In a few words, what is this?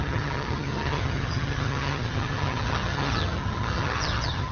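traffic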